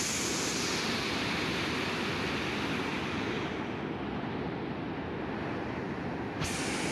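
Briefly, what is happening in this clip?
Fast canal water rushing and churning white through a concrete sluice gate, a loud steady rush of noise.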